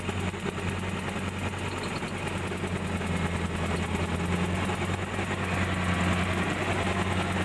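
Kubota DC-70 Plus combine harvester diesel engines running steadily: a deep, even hum that grows slightly louder toward the end.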